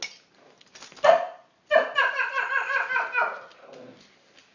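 Small dog barking: one short bark about half a second in, then a quick run of high barks lasting nearly two seconds.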